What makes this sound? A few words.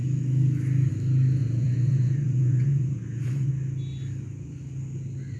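vehicle engine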